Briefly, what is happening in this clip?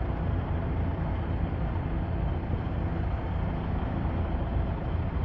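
Freightliner Cascadia semi truck's diesel engine running at low idle as the tractor-trailer backs slowly, a steady low rumble throughout.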